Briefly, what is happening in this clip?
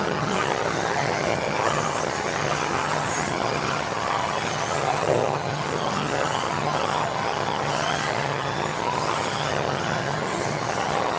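Several electric RC off-road buggies racing together, their motors giving many short high whines that rise and fall as the cars speed up and slow down, over a steady rushing noise, echoing in a sports hall.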